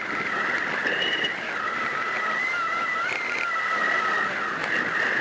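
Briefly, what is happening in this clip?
Airflow rushing over a hang glider in flight, heard as loud steady wind noise on the camera with a high whistle that wavers slightly in pitch.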